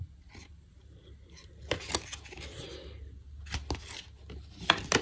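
Topps baseball trading cards shuffled by hand, the card stock sliding and flicking against each other in a few short rustles and clicks.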